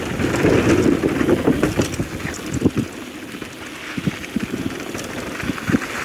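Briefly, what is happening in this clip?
Wind buffeting the camera microphone as a downhill mountain bike rolls fast down a gravel trail, with tyre rumble rising and falling and scattered knocks and rattles from the bike going over bumps.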